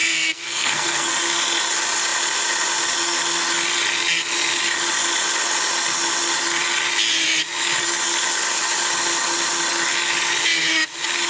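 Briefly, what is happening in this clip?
Granberg electric chain grinder running steadily, its stone grinding the depth gauges (rakers) of a chainsaw chain down to a lower height.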